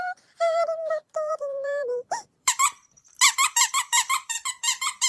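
Baby's squeaky toy squeezed over and over, a quick string of high squeaks about five a second, starting about halfway through. Before that come a few short held notes.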